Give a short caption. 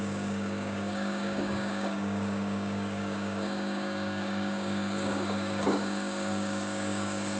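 Samsung front-loading washing machine running a wash: its motor hums steadily as the drum turns the soapy load.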